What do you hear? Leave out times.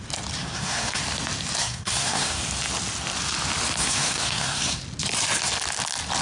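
Hands kneading and squeezing a big batch of foam-bead crunch slime: the packed foam beads crackle and crunch with many sharp little clicks, in uneven bursts with short quieter pauses.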